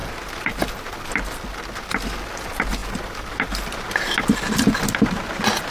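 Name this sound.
knocks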